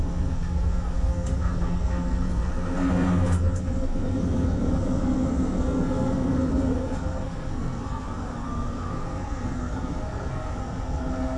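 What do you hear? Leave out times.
SL95 tram running on its rails with a steady low rumble.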